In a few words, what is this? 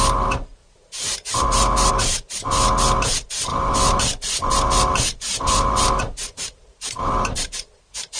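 airbrush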